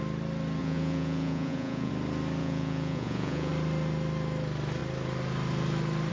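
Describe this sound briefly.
Ingersoll 7020L garden tractor's engine running steadily as the tractor drives through mud, its note dipping briefly several times.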